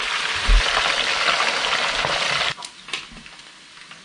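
Pieces of steelhead deep-frying in hot oil in a wok, sizzling steadily, with a low thump about a second in. About two-thirds of the way through the sizzle drops suddenly to a much quieter level, with a couple of light clicks.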